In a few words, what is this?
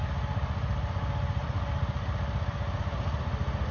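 vehicle engine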